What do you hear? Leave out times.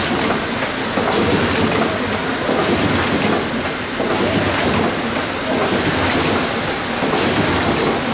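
SZD-106 automatic three-colour UV screen printing machine running.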